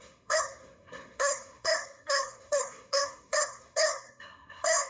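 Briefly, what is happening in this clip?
Yellow rubber squeaky chicken toy being squeezed over and over, letting out many short honking squawks in quick runs.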